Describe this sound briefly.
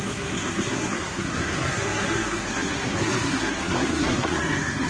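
Rock-crawler buggy's engine running and revving in bursts as it crawls over rocks.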